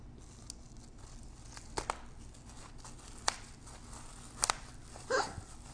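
Plastic bubble wrap crinkling and tearing as a utility knife cuts it open, with three sharp clicks spread through it.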